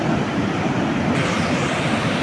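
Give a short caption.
Surf breaking and washing over the shallows in a steady rush, with wind rumbling on the microphone.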